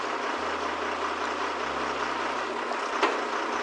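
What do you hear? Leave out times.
Crane's engine running steadily as it hoists a motorboat out of the water in slings.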